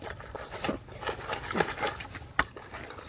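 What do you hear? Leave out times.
Baby corn in its husks rustling and crackling as hands pack it into a metal pot, with scattered light clicks of the ears against the pot.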